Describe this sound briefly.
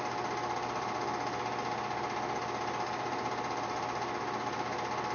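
Film projector running: a fast, even mechanical clatter of the film advancing through the gate, steady with no change.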